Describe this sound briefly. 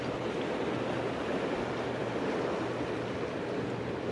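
Steady rush of turbulent water churning in the tailrace below a dam.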